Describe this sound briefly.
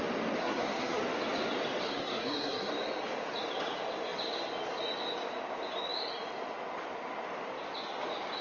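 Yellow Seibu Railway electric commuter train pulling out and accelerating away: a whine from the traction motors rises in pitch over the wheel and track noise, which slowly fades as the train draws off.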